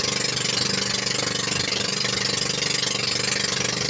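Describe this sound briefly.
Outrigger bangka's boat engine running steadily while underway, with a steady hiss of moving air and water over it.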